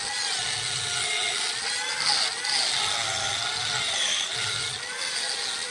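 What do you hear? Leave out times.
Wood lathe running while a piece is turned.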